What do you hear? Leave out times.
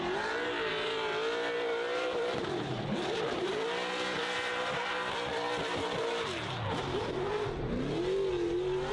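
Nissan 240SX drift car's engine revving hard through a drift run, its pitch rising and falling as the throttle is worked.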